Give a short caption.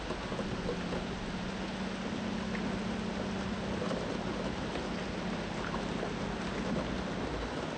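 Heavy rain falling on the river and pattering on an aluminium boat, with many small drop ticks.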